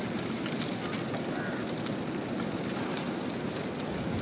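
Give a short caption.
Charcoal fire crackling and sizzling under a whole fish wrapped in foil on a wire grill, a steady hiss.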